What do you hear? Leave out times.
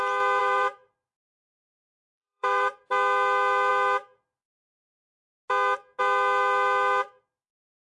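Truck horn honking in a repeated pattern.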